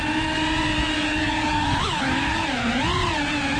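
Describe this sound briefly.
FPV racing quadcopter's motors and propellers whining. The pitch dips and swings up and down several times as the throttle changes.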